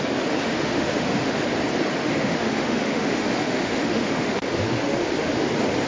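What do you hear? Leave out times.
Stream water running with a steady rush.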